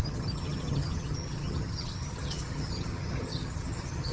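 Small birds chirping, many short high calls, over a steady low rumble of outdoor street ambience.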